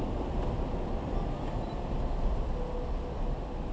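Steady low rumble of a vehicle driving through shallow floodwater and mud on a paved street.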